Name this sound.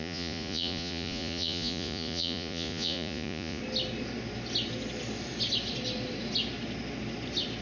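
songbird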